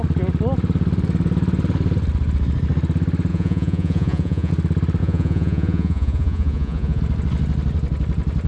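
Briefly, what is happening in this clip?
Royal Enfield Classic 500's single-cylinder engine running at low speed under load on a muddy, rocky track, its firing strokes heard as an even beat.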